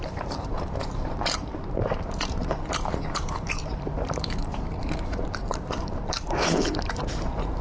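Close-miked biting and chewing of a braised pig's trotter: wet mouth sounds with many short, sharp clicks of lips and teeth on the skin. There is a longer, noisier stretch of chewing about two-thirds of the way through.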